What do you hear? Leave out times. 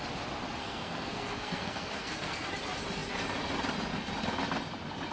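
Norfolk Southern freight cars rolling past, their steel wheels clacking over the rail joints.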